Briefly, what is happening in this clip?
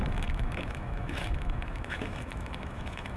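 Outdoor street background noise.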